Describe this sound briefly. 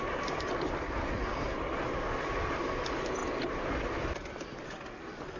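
Fat-tire e-bike riding over a dirt trail: a steady rolling rumble of the tires with small rattles and ticks.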